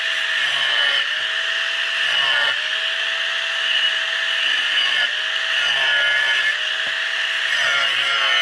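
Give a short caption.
Angle grinder with an abrasive disc cutting through a steel tube, giving a steady high whine.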